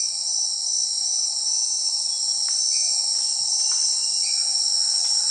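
Tropical forest insect chorus: a steady, high-pitched drone with a low hiss beneath it, and three faint short notes.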